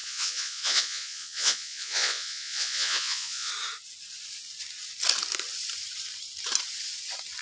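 Dry, ripe wheat stalks crackling and crunching close up as handfuls are gripped and cut by hand, with a run of sharp crunches at irregular intervals.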